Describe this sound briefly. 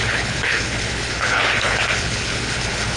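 Plastic toy train track pieces being handled, clicking and rattling.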